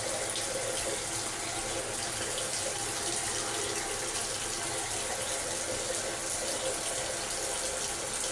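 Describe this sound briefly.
Bathroom sink tap running steadily into the basin.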